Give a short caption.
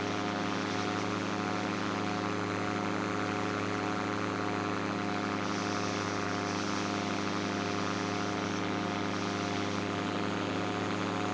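Gyrocopter engine and propeller running steadily in flight, a loud, even drone with the rush of air, picked up by a camera under the pilot's ear muffs.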